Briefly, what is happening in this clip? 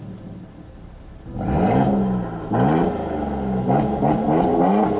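Mercedes-Benz GL 400's twin-turbo V6, fitted with an aftermarket valved exhaust, idling steadily.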